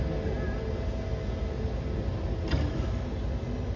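Steady low rumble of airport apron noise, with a faint steady hum running through it and a single sharp click about two and a half seconds in.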